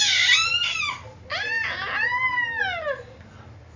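A five-month-old baby's high-pitched vocal sounds: a short one at the start, then a longer one that rises and falls in pitch, ending a little after three seconds in.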